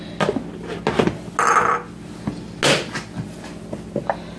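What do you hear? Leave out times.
A few light knocks and clicks of kitchen handling.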